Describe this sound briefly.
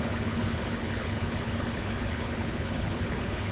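Steady machine hum with a low drone and an even hiss, unchanging throughout.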